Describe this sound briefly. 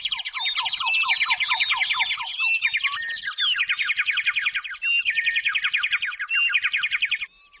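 A looped birdsong recording of dense, rapid chirps and trills, with a high falling whistle.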